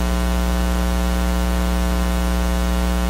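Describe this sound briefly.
Steady electrical mains hum with its stack of overtones over an even static hiss, unchanging throughout. The recording's audio carries no sound of the room, only this hum.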